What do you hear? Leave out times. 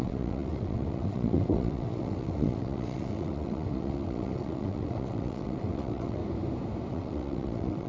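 Passenger train carriage running on the rails, heard from inside the coach: a steady rumble with a few sharp knocks from the wheels and running gear at irregular intervals.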